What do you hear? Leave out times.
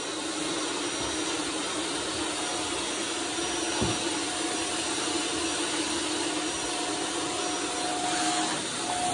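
Shark Stratos vacuum cleaner running steadily in lift-away mode as its attachment is worked over carpeted stair treads.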